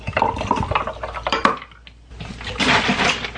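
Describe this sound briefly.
Kitchen handling sounds: a drink can is opened and its dark liquid poured into a glass mason jar, with clicks and knocks of the can and jar on the counter.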